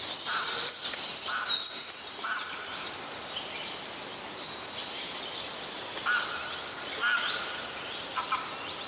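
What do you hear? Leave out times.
Birds chirping and calling.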